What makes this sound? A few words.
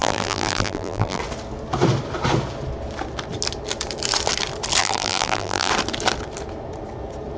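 card pack wrapper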